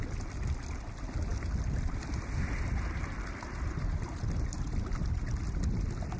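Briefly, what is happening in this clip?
Steady rushing noise like running water.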